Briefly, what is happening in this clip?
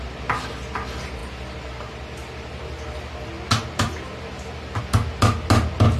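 Kitchen knife chopping on a wooden cutting board: a few separate knocks.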